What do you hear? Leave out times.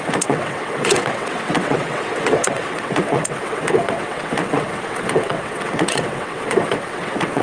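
Rain falling in a thunderstorm.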